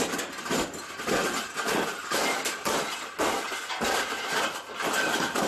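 A bird cage being bent and folded into shape by hand: irregular bangs and clanks, about two a second.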